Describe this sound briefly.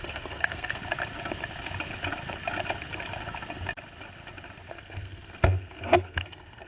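Road traffic and wet-road hiss picked up by a camera on a bicycle riding in the rain.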